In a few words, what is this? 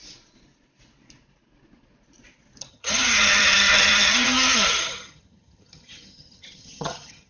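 electric motor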